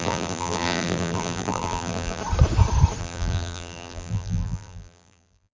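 Outdoor savanna ambience: animal calls, short chirps and repeated short notes over a steady high drone, with a few low thuds, fading out about five seconds in.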